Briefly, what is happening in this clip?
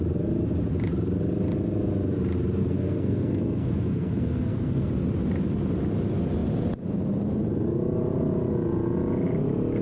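Sport motorcycle's engine heard from the rider's seat at low road speed.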